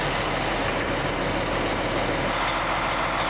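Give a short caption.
Caterpillar diesel engine of an International semi truck, just started and idling steadily.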